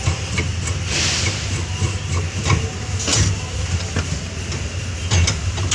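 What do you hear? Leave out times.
Scattered metallic clicks and knocks of a wrench and parts as a Mitsubishi L300 van's gear shifter is being fitted.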